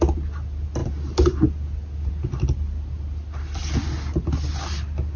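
Scattered light clicks and taps, irregular and a few to the second, with a brief rustling hiss about three and a half seconds in, over a steady low hum.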